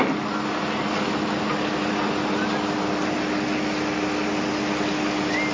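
Steady machinery hum over a noisy background, with a sharp knock right at the start and a faint high whistle near the end.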